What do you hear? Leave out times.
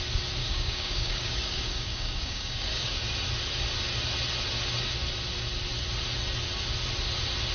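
Aerosol spray can hissing continuously, a steady, unbroken spray with slow gentle swells and a low rumble underneath.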